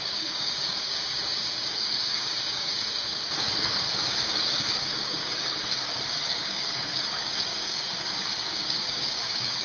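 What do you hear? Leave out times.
Waterfall in a rock canyon, a steady rush of falling water.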